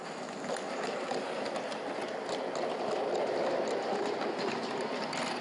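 LGB G-scale model train running on its track, with a steady running noise and rapid irregular clicking as the wheels cross the rail joints. It grows louder as the train passes close by, about two and a half to three and a half seconds in.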